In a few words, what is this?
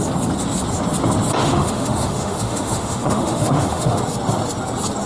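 steam locomotive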